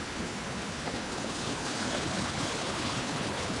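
Steady rush of water spilling through the gates of a river dam.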